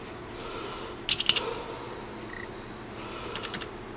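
A few light clicks and taps of small parts and tools being handled on a workbench, in two quick clusters: one about one and a half seconds in and one near the end.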